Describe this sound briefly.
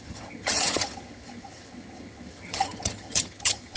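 A knife blade cutting and shaving a thin wooden stick.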